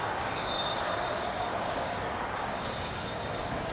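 Volleyball gym ambience: a steady din of a crowded hall with short high squeaks and the thuds of balls being hit.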